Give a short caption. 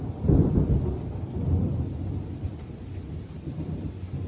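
Thunderstorm with rain: low rumbling of thunder.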